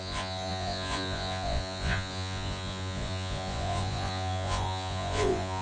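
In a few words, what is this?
knife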